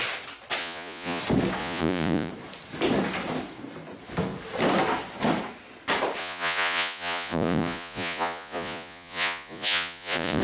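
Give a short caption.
Irregular rustling of packaging material around a bicycle being unwrapped by hand, with occasional sharp knocks as the bike's frame and parts are moved about.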